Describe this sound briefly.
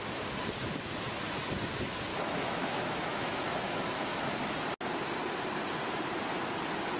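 Steady rushing of water, like a waterfall or fast stream, as an even hiss.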